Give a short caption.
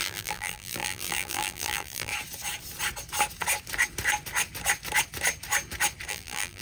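Metal threads rasping as the Edgun Leshiy 2 regulator and plenum are twisted off the buttstock by hand.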